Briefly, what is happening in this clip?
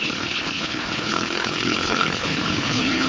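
Dirt bike engines running while riding over rough ground, the revs rising and falling a few times; other trail bikes ride close by.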